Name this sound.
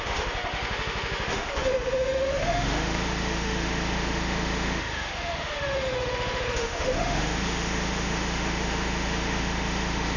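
pressure washer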